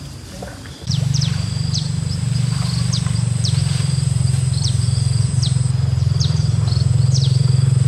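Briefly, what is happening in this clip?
Outdoor country ambience: a steady high insect drone with short bird chirps.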